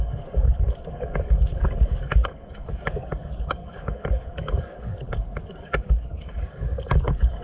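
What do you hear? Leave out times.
Kayak moving through choppy bay water: irregular splashes and slaps of small waves against the hull, over a constant low rumble of wind buffeting the microphone.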